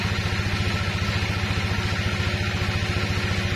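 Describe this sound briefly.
Band sawmill running and cutting through a log, a steady machine drone from the saw's motor and blade.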